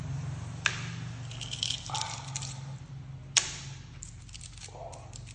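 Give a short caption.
Someone eating close to the microphone: biting and chewing with short crunches and clicks over a steady low hum.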